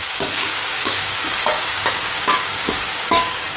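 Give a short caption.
Grated amla (Indian gooseberry) sizzling as it drops into hot ghee in a stainless steel pan, with sharp clinks of a steel spatula against the bowl and pan.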